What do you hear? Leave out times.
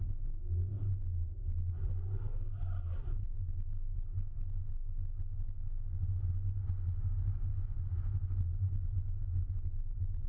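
Peugeot 308 1.6 HDi diesel car driving on a snowy track, heard from outside the car by the door mirror: a heavy steady low rumble of tyres and wind.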